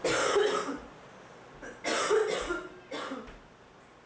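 A person coughing three times, two heavy coughs about two seconds apart and a shorter one just after the second.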